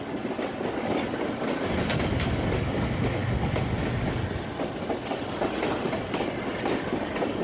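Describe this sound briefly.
Pakistan Railways passenger coach running at speed behind diesel locomotives, heard from an open coach door: the wheels clatter over the rail joints. A deep rumble swells and fades several times.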